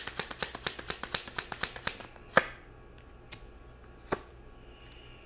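A deck of tarot cards being shuffled by hand: a quick run of card clicks for about three seconds, then a sharper snap and a few scattered soft card taps.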